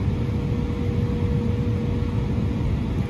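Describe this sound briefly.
Embraer E170 jet idling as it taxis, heard inside the cabin.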